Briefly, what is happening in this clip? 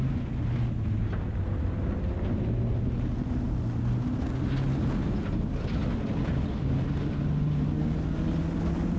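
A BMW race car's engine driven hard on a loose dirt rallycross track. The revs climb, hold and fall repeatedly with gear changes and lifts for corners.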